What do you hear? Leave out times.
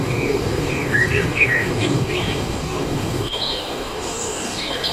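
A chorus of several wild songbirds chirping and singing, with many short overlapping calls and whistled notes, over a steady outdoor background hiss.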